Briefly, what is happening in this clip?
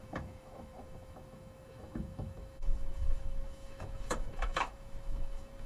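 Handling noise as the camera is picked up and moved.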